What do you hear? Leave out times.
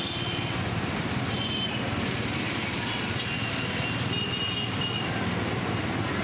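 Road traffic from a procession of motorcycles, auto-rickshaws and small vans, with engines running steadily at low speed, and a few brief high-pitched beeps now and then.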